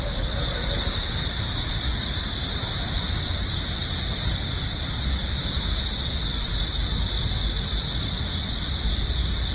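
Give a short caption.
A steady chorus of crickets and other insects singing without a break, several high-pitched trills layered together, over a low rumble.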